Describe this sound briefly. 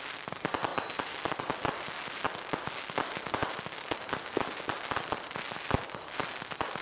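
Consumer aerial fireworks going off in a continuous volley: dense crackling and popping.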